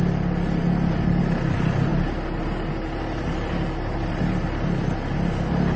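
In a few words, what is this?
truck engine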